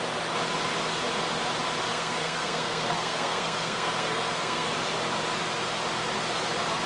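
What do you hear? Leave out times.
Steady whir and hum of computer cooling fans from a benchmarking rig under full load.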